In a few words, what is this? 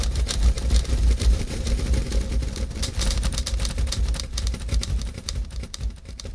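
typewriter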